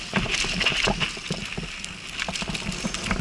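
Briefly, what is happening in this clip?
Downhill mountain bike riding fast down a dirt and gravel trail: tyres crunching over the loose surface, with a constant rattle of clicks and knocks from the bike.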